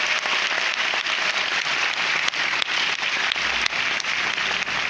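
Large audience applauding steadily, a dense patter of many hands with sharp single claps standing out.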